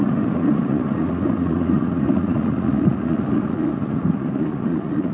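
Car driving at speed, engine and road noise heard from inside the cabin as a steady low drone.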